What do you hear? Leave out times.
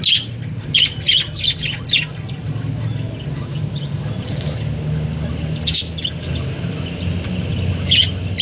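Budgerigars chirping in short, sharp clusters here and there, over a steady low rumble.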